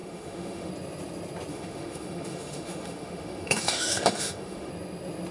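A cup scooping ube mixture from a stainless steel pot, clinking and scraping against the metal for under a second about three and a half seconds in. Steady background noise runs under it.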